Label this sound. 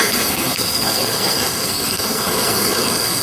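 insects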